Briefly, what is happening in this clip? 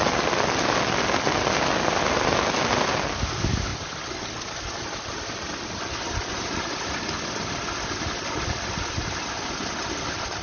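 Heavy rain falling in a steady downpour.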